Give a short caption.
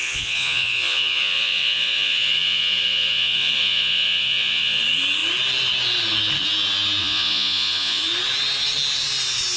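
Corded mains angle grinder with a cutting disc cutting through the shackle of a Litelok X1 D-lock. It makes a steady high whine with a grinding hiss, and its pitch dips and recovers again and again as the disc bites into the shackle.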